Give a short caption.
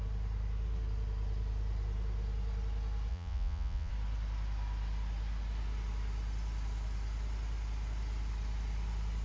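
Ford F-150's 5.0 Coyote V8 on its stock exhaust, remote-started cold.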